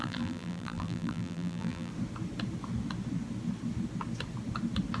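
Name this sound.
clicks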